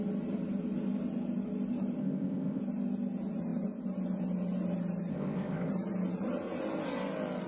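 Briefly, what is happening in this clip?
Ducati superbike engine running at a steady speed.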